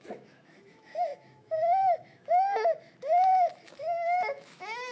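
Infant crying in about six short wails, each rising and falling in pitch, starting about a second in and coming roughly once a second.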